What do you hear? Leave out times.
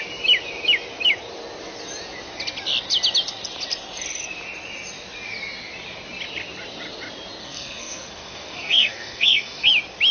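Songbirds singing.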